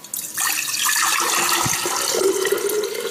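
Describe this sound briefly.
Carrot juice poured from a bowl into a glass pitcher.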